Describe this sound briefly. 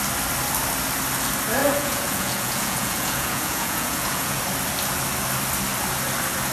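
Steady hiss of water with a low hum from the pool's machinery, an indoor pool's background sound, with faint voices now and then.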